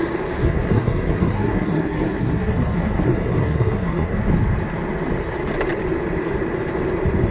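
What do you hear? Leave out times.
Steady riding noise of an electric scooter moving along a trail: tyre rumble with wind buffeting the microphone.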